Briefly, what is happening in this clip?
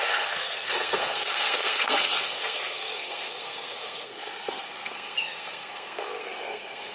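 Water splashing and trickling as macaques wade and swim in a shallow pool.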